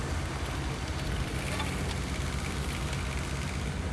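Diesel engine of a SealMaster Crack Pro mastic melter-applicator running steadily while hot mastic is dispensed: an even, low rumble with no change in speed.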